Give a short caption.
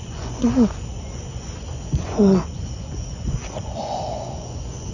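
Insects chirring steadily in a continuous high outdoor chorus.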